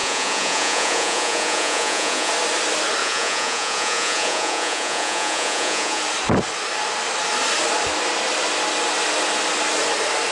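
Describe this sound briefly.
Handheld hair dryer running steadily as short hair is blow-dried: a continuous rushing of air with a faint steady whine.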